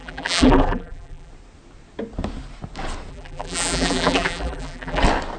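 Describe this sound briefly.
Hands handling and turning over a cardboard RC car kit box on a wooden surface: rubbing and sliding of the card.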